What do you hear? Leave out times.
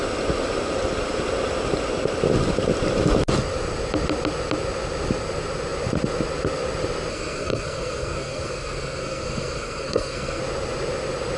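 River water running steadily over a cobble riffle.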